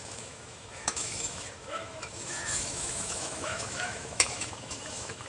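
A metal ladle stirring fish curry in a large metal pot, clinking sharply against the pot about a second in and again, louder, about four and a half seconds in, over the hiss of the curry boiling.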